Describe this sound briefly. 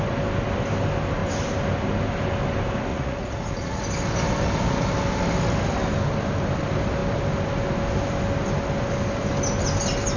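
Engine running steadily with a constant whine.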